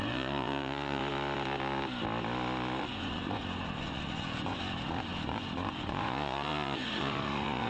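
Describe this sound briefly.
KTM 450 XC quad's single-cylinder four-stroke engine being ridden hard, its pitch climbing and dropping again and again as the throttle is worked.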